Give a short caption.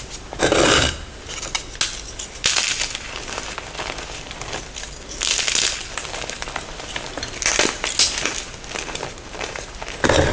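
Reformed gym chalk rounds being crushed and crumbled by hand into powder.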